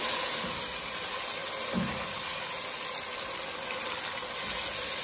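Chicken frying in sauce in a pan, a steady sizzle while it is stirred, with one dull knock about one and a half seconds in.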